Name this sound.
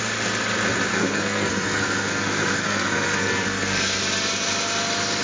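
car engine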